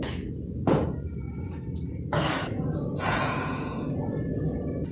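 A man sitting down on the floor and pulling on his sneakers: one sharp knock about a second in, then two breathy rustles of movement and breath, over a steady low hum.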